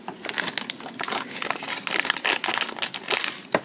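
Clear plastic bag crinkling as it is handled and rummaged through, a run of irregular crackles that grows busier in the second half.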